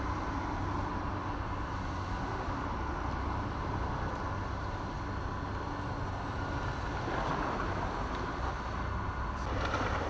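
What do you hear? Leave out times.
Hydraulic excavator's diesel engine running steadily as it tears down a building.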